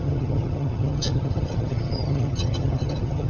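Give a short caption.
Fine steel tweezers clicking and tapping against a glass petri dish: a scattered run of small ticks.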